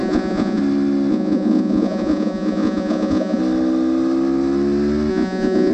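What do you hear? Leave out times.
Aprilia sport bike engine revving hard through the gears, its pitch climbing and dropping sharply at each upshift.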